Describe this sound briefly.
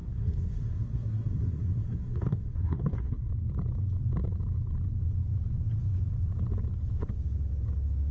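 Steady low rumble inside the cabin of a moving Mercedes-Benz A200 (W177): road and drivetrain noise from the car under way, with its 1.33-litre turbocharged four-cylinder.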